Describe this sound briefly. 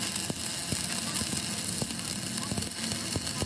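Stick (arc) welding on steel plate: the electrode arc runs steadily.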